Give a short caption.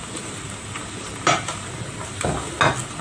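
Paratha frying in a little oil in a non-stick pan, a faint steady sizzle, with a spatula tapping and scraping against the pan several times.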